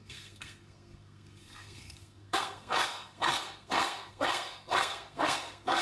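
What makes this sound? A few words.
garlic in tray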